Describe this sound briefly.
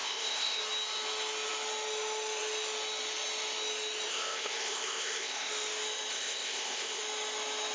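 Electric blower of a homemade air-conditioned suit running steadily, a steady whine over a rush of air, forcing air in through the top of the suit.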